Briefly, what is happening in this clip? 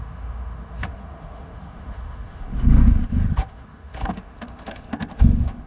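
Irregular taps, knocks and scratches from a blue tit moving about and pecking at the feeding station inside a wooden birdhouse. Under them runs a faint steady hum.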